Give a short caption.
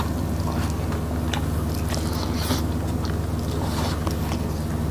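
Close-miked eating sounds of people chewing smoked fish and rice eaten by hand: wet chewing, lip smacks and scattered short clicks.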